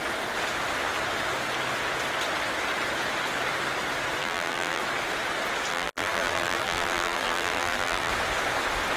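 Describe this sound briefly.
Heavy summer rain falling steadily, an even hiss of drops splashing on the ground.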